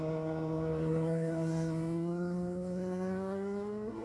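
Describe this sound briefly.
Sport motorcycle engines accelerating out of a hairpin bend, the pitch climbing through the gears.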